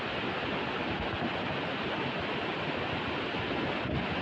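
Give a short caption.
Steady rushing running noise of a moving train heard from on board, with scattered clicks and knocks.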